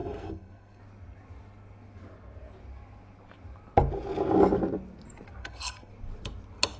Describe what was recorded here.
Inside the cafeteria in Baltimarket(Baltijaam). Sounds of myself and other customers eating. (jaak sova)